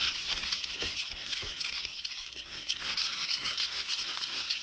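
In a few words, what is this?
bottle caps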